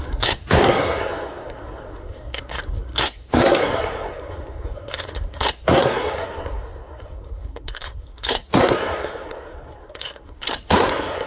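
Pump-action shotgun fired five times, about every two to three seconds, each shot followed by a long echoing tail. A sharp clack of the action comes just before each shot.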